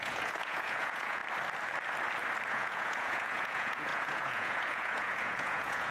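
Audience applauding in a large hall, a dense steady clapping that begins right after a speaker's closing "thank you" and starts to die away near the end.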